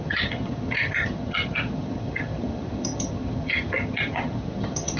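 Computer mouse and keyboard clicking irregularly, about fifteen short, faint clicks over a low hum, the loudest near the end.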